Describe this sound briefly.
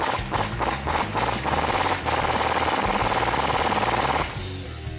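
Pneumatic impact wrench hammering on a rusted, corroded exhaust flange bolt to break it loose: a few short bursts.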